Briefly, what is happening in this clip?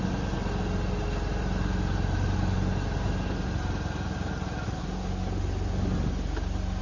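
Royal Enfield Classic 350's 349 cc single-cylinder engine running steadily as the motorcycle rides along, over a constant hiss.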